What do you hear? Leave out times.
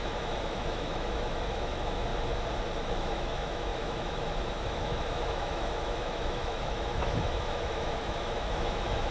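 Steady mechanical hum with a few faint steady tones running through it, unchanging throughout.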